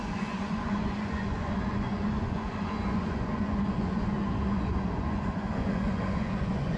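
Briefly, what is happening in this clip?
Freight train passing close by: a loud, steady rumble of cars rolling on the rails with a constant low hum.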